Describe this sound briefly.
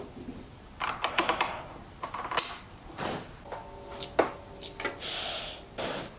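Light metal clicks and taps as a GPR steering stabilizer is seated on its mount and its bolts are started with an Allen key.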